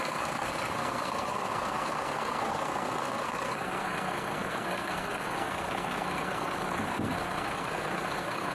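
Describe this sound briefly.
Steady vehicle engine noise that changes abruptly a few times.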